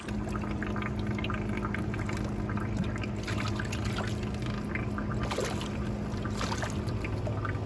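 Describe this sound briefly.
Small Mercury 9.9 hp outboard motor running steadily with water washing past the hull.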